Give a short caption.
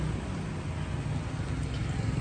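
An engine running steadily.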